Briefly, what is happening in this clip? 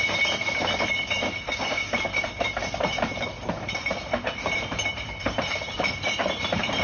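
Masses of glass wine bottles clattering and clinking as they slide and tumble from a truck's trailer onto a heap of bottles on the road, a dense run of clinks that keeps going. A steady high-pitched whine sounds underneath.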